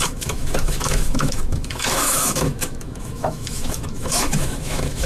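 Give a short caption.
Cardboard shipping case being handled and opened by hand: irregular knocks and clicks of cardboard.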